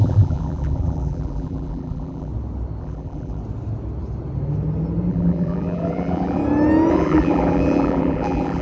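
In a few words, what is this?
car engine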